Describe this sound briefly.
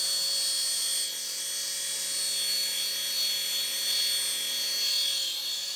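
A tiny sensor-controlled toy helicopter's electric rotor whirring with a steady high whine as it hovers and climbs on its own.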